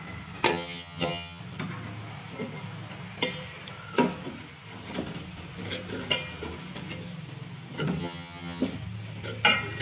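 A metal spoon stirring thick keema curry in a metal pot, with irregular clinks and scrapes against the pot; the loudest clink comes near the end. A steady low hum runs underneath.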